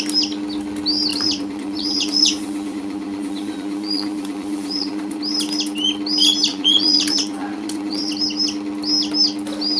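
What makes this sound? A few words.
chick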